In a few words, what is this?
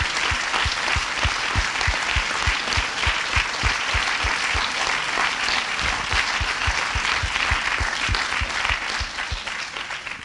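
audience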